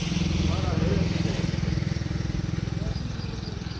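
An engine idling steadily close by, with a faint voice over it.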